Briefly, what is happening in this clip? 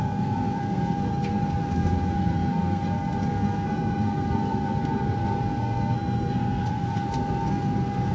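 Airliner cabin noise in flight: a steady, deep rumble of the jet engines and airflow, with an even hum held on top.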